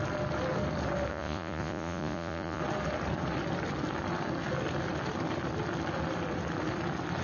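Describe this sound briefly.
Sauce simmering and sizzling in the base of a clay tagine: a steady bubbling crackle.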